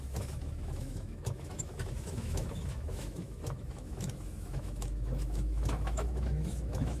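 A 4x4 off-road vehicle's engine rumbling as it crawls over a rough snowy track, heavier from about halfway in. Many sharp knocks and rattles come as the vehicle jolts over the ruts.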